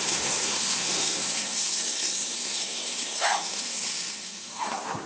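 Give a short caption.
Pork neck steaks sizzling on a hot gas-grill grate: a steady, hissing sizzle with a few brief knocks.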